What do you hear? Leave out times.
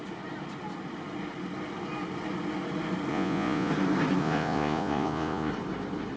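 A motor vehicle passing.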